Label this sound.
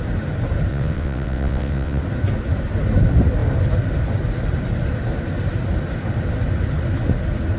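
ship machinery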